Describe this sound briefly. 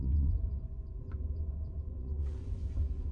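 Car engine idling, heard from inside the cabin as a steady low rumble.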